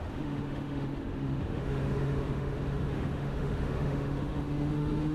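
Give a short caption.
Motorcycle with an aftermarket Akrapovic exhaust running at road speed, heard from the rider's seat with wind rushing over the microphone.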